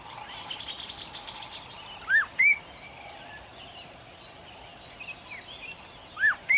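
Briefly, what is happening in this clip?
Songbirds singing in bouts of short rising and falling whistled notes, among them a sooty-headed bulbul.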